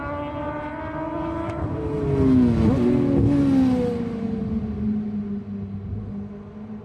West Kingsdown, UK - World Superbikes 2002 ... Sidecar Qual ...
World Superbikes ... Sidecar Qual ... one point stereo to minidisk ... date correct ... time possibly not ...